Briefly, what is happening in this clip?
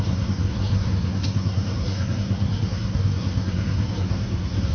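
A steady low motor hum.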